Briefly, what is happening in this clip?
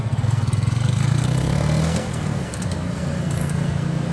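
City traffic heard from a moving bicycle.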